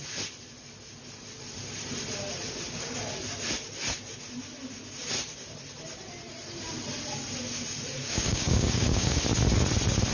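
Pressure cooker hissing as steam builds under the weight, with a few sharp clicks, then about eight seconds in its whistle lets go: a loud, steady rush of venting steam, the sign that the cooker has reached pressure.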